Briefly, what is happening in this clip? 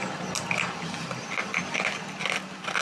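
Sharp crunching and cracking as a person bites into and chews hard lumps of dry grey clay. The crunches come in irregular clusters with short gaps.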